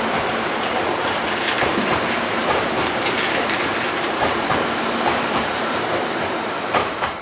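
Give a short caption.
Hankyu 1000 series electric train running on the rails, with scattered sharp clicks over a steady low hum.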